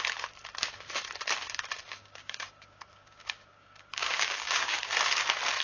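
Small clear plastic bags of diamond painting drills crinkling as they are handled, with small clicks. The crinkling dies down for a couple of seconds in the middle and starts up again about four seconds in.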